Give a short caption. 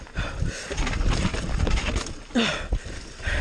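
Mountain bike descending a rough, wet dirt trail at speed: tyres rumbling over dirt and roots with irregular knocks and clatter from the bike, heard close up from the handlebars.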